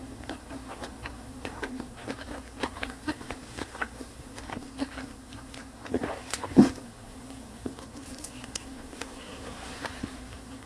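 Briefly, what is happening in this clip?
Close-miked chewing and mouth sounds of a person eating a McDonald's Big Mac, with many small wet clicks.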